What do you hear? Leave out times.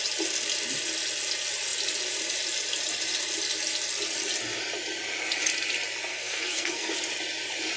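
Tap water running steadily into a sink.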